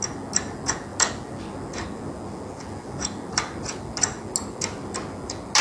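A dozen or so faint, irregular clicks and ticks as a 3-inch reflector telescope's vertical fine-adjustment rod is fitted and worked at its tripod mount, with one louder knock near the end.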